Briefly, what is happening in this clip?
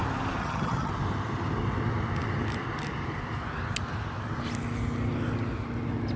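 Road traffic.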